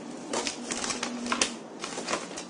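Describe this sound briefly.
Snap-off utility knife slicing through packing tape and plastic wrap on a cardboard box.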